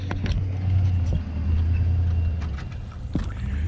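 A vehicle engine running with a steady low rumble that eases about three seconds in, along with scattered sharp clicks and knocks.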